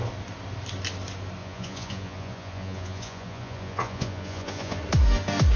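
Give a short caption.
Kitchen knife cutting through a red bell pepper on a wooden chopping board: scattered crisp cuts, snaps and taps as the pepper is sliced and handled.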